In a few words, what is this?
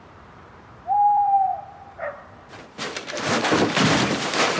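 owl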